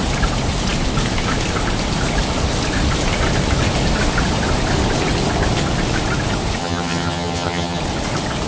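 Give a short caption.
Steady rain falling onto a water surface: a dense, even hiss dotted with many small drop splashes.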